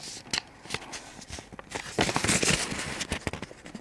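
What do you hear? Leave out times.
Sheet of paper being folded and creased by hand.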